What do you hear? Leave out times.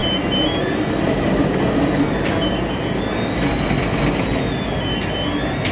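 A filament (FDM) 3D printer running: its stepper motors give a faint whine that rises and falls in pitch in slow sweeps as the axes speed up and slow down. This sits over a steady hiss, with a few sharp ticks.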